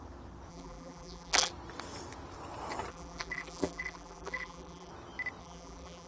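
Camera shutter clicks, the loudest one about a second in, with five short high beeps from the camera in between.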